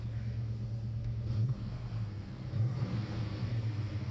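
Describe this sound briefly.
1970 Plymouth Duster's 340 cubic inch four-barrel V8 with true dual exhaust, idling steadily.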